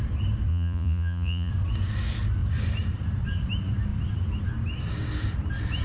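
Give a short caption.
Outdoor pondside ambience at dusk.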